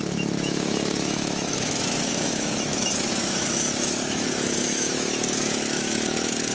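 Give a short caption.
Racing lawn mower engines running hard, their pitch rising and falling as the mowers accelerate and ease off.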